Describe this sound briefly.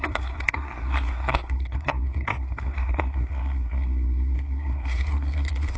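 Mountain bike rattling and clacking as it rolls from a rough dirt trail onto pavement.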